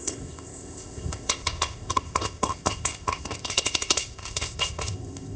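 Wire whisk clinking and scraping against a metal mesh sieve while tapioca starch is sifted through it: a rapid, uneven run of light metallic clicks, thickest around the middle.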